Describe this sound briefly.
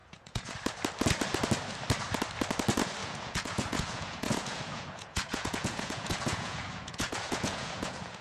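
Aerial fireworks display: a dense, almost unbroken run of shell bursts and rapid pops, with louder bangs scattered among them.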